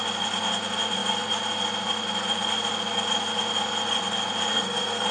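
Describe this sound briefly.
A workshop machine running steadily: an even mechanical hum with a constant high whine above it.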